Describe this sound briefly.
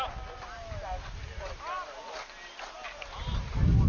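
Distant voices of players and spectators calling and chattering around a baseball field.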